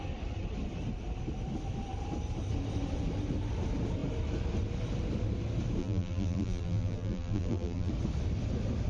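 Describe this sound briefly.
MTR East Rail Line R-train electric multiple unit running past a station platform: a steady rumble of wheels on the track.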